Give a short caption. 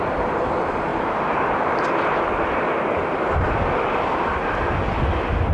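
Jet airliner's engines at takeoff thrust as it lifts off.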